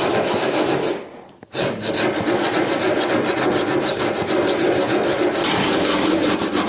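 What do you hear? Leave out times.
Japanese saw rasp filing the curved edge of a sapele board in quick, repeated back-and-forth strokes.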